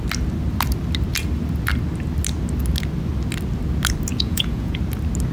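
Miniature spreading knife tapping and scraping along the roof edge of a tiny gingerbread house as white icing is spread on, a run of small irregular clicks and ticks over a faint low room hum.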